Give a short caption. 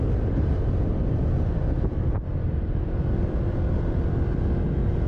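Wind buffeting the microphone of a moving scooter, over the scooter's motor running as a faint hum that drifts slowly in pitch.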